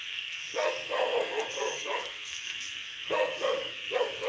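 A dog barking in two quick runs of barks, one about a second in and one past the middle, over a steady high hiss.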